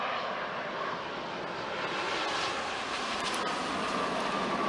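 Boeing 787-10 Dreamliner's jet engines on landing approach, passing low overhead: a steady rushing noise that grows a little louder, with a whine that drops slightly in pitch near the end.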